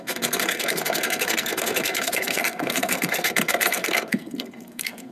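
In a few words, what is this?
ratchet wrench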